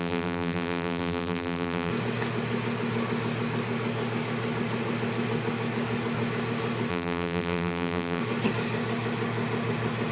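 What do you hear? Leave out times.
Steady low hum with hiss throughout, like a small appliance or fan running.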